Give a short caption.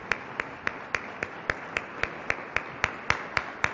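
Audience applauding.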